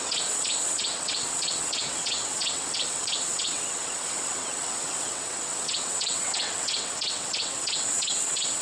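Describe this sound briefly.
Insects in the bush: a steady high-pitched drone.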